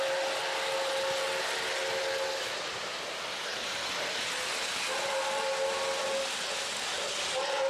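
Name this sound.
model train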